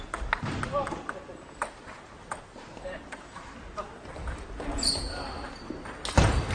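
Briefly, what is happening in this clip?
Table tennis rallies: a plastic ball clicking off bats and the table in quick runs, echoing in a large gymnasium, with background voices of players at other tables.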